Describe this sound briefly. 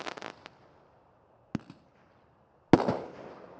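Six-shot 'U.S. Power' consumer fireworks cake firing its shells one by one.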